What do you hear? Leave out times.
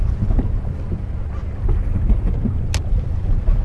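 Wind buffeting the microphone on a small boat as a steady low rumble.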